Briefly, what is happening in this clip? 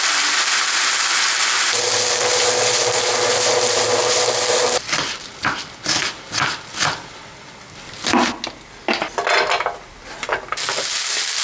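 Ground beef sizzling as it fries in a nonstick skillet and is stirred with a wooden spoon.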